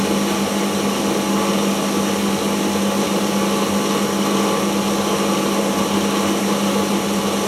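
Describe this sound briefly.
Siemens IQ1430 front-loading washing machine in its 1400 rpm final spin, the drum and motor running at steady high speed with a constant hum and whine.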